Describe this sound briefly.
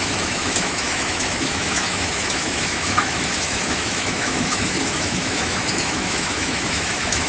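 Steady rain falling, a constant hiss with scattered small ticks of drops striking surfaces.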